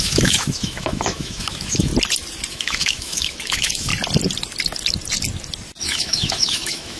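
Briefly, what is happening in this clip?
Hands washing a bowlful of small raw fish in water.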